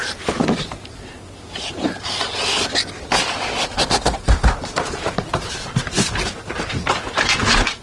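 Exterior door being swung open and shut over its threshold to test the fit of a freshly trimmed finned door sweep: the sweep brushes and scrapes along the sill, with scattered knocks and footsteps, and a couple of dull thuds a little past the middle.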